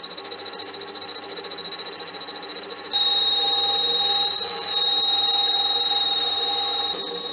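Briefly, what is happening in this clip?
Mini lathe running while a boring bar cuts inside a 42CrMo4 steel workpiece, with a steady high-pitched squeal over the motor and cutting noise.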